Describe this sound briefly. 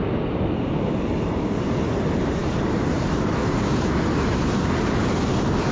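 Ocean surf washing and breaking steadily, with wind on the microphone.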